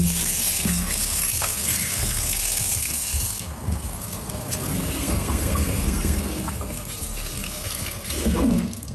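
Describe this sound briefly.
A string of short knocks and rubs from a cloth and gloved hands wiping a countertop beside a stainless steel sink.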